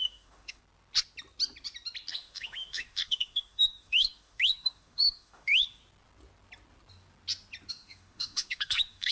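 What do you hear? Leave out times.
Fantail songbird singing.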